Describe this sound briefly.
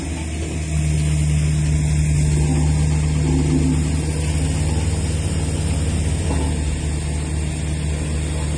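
Heavy diesel engines of a Hino 500 dump truck and a crawler bulldozer idling, a steady low drone.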